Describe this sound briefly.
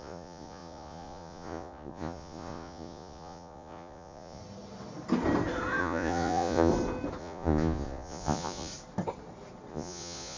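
JR West 227 series electric train running with a steady low hum and faint whine.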